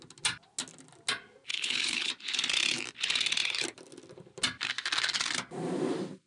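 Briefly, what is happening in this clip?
Small magnetic balls clicking and clattering against each other as sheets of them are pressed, slid and snapped into place by hand, with rapid runs of sharp clicks broken by several longer rubbing, scraping stretches.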